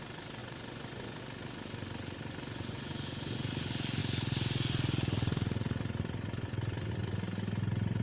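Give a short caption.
A motorcycle tricycle passes close by.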